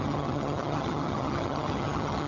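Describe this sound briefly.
Engines of several wooden fishing boats running steadily as the boats come in, the drone growing slowly louder as they near.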